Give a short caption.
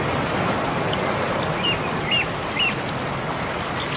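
Fountain water spilling over a stone basin rim and splashing into the pool below: a steady rush of falling water.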